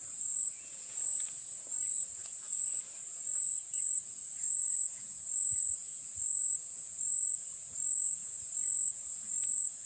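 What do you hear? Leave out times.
Insects calling steadily: a continuous high-pitched trill.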